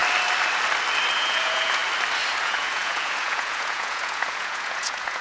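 Large audience applauding, the applause slowly dying away.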